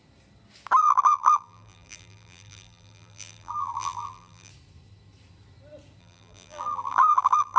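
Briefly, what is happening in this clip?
Zebra dove (perkutut) cooing.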